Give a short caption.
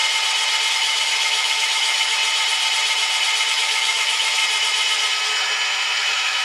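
The balancing machine's drill head running steadily with a 3/4-inch bit, drilling a correction hole in a Ford 302 crankshaft to remove weight and bring its imbalance down toward tolerance. The drill motor whines steadily.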